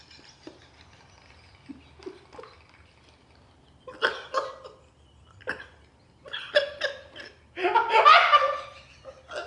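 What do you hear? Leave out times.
Two men laughing. It starts nearly quiet, turns into scattered short chuckles.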